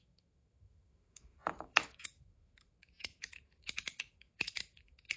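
All-metal ratchet/haptic-coin fidget (AntDesign Comma 2.0) clicking as its parts are turned against each other: a soft knock about one and a half seconds in, then a run of sharp, crisp clicks in small bunches.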